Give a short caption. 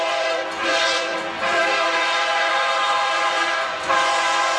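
Diesel freight locomotive's air horn sounding long blasts as it approaches a level crossing, growing louder as the train draws nearer.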